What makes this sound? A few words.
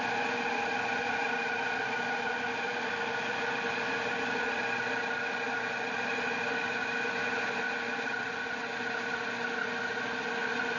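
bandsaw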